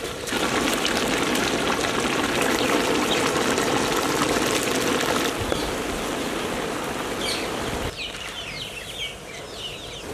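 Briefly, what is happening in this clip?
Long-grain rice falling in handfuls onto hot, steaming mutton masala in a large pot: a steady hiss and patter of grains and simmering sauce, in several stretches that change level abruptly.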